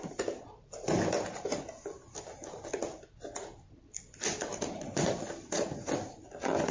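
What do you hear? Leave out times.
A small cardboard retail box being opened by hand: paperboard flaps and the inner packaging rustling, crinkling and scraping, with sharp snapping clicks.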